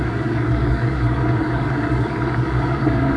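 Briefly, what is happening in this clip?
BMW M2's turbocharged straight-six heard from inside the cabin.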